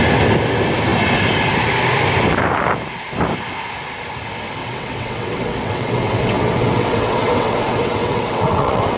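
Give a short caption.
VR class Sr2 electric locomotive pulling away past the platform.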